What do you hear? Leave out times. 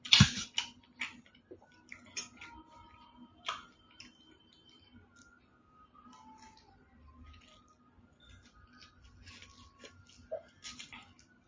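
Close-up eating of noodles: irregular sharp clicks and clinks of a metal fork against steel plates, with chewing in between.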